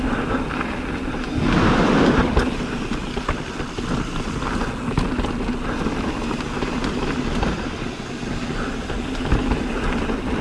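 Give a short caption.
Mountain bike descending a rough trail: a constant rush of wind and tyre noise with rattling and knocks from the bike, and a steady low hum underneath.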